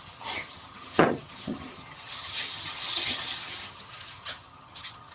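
Eating at the table: wooden chopsticks clicking and scraping against ceramic bowls, with a duller knock about a second in.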